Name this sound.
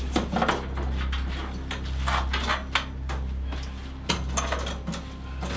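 clanking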